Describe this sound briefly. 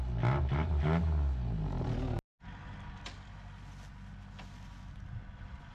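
A 90-horsepower Mangkorn Thong engine of an E-taen farm truck revving hard, its pitch rising and falling several times. After an abrupt cut it settles into a steady, quieter idle.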